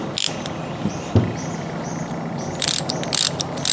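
Freshly rebuilt hand ratchet wrenches swung back and forth, the pawls clicking over the gear in short quick bursts: one about half a second in, then several close together in the last second and a half.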